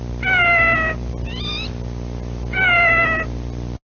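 A kitten meows twice, each meow a single call falling in pitch, with a short rising squeak between them. A steady low hum runs underneath.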